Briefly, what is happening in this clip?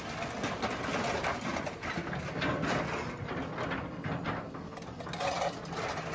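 Hydraulic excavator running while its bucket and thumb grab scrap metal off a trailer. Many metal clanks and scrapes sound over the steady engine noise.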